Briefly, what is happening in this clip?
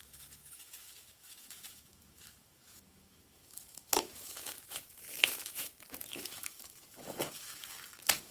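Hands kneading, stretching and folding glossy slime mixed with foam beads, sprinkles and glitter in a glass tray: sticky squelching with crackles and pops. It starts with a couple of sharp clicks.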